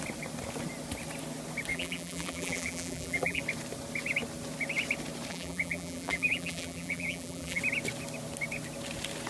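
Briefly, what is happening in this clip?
Two-day-old ducklings peeping.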